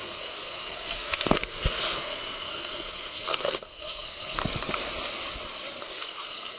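Water rushing and splashing around an inflatable ring riding down a water-slide channel, heard close up with spray hitting the microphone. A few sharp knocks come about one and a half seconds in and again near four seconds.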